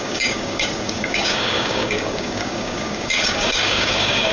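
Onion, garlic and bay leaf sizzling gently in oil in an aluminium pan, with irregular sharp knocks of a utensil against the pan as they are stirred, several close together about three and a half seconds in.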